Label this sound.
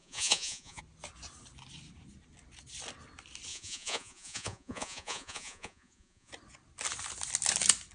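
booster pack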